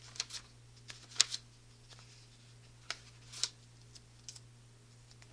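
Sheets of paper being handled and leafed through: scattered soft rustles and light clicks, the sharpest about a second in, over a steady low hum.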